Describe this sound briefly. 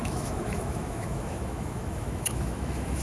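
Steady low rumble of road traffic, swelling a few times as vehicles pass, with scattered small clicks of chewing and handling food.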